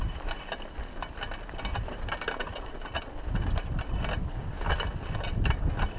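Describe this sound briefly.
Raleigh Ascent mountain bike rattling and clicking as it rides over a rough dirt track, with a low rumble of wind and tyres on the chest-mounted camera.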